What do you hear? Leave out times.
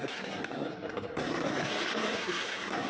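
Aerial fireworks going off in a dense, continuous barrage of bangs and crackling.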